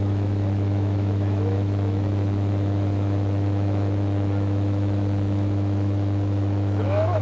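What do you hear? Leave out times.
Propeller jump plane's engine drone heard from inside the cabin, a steady low hum.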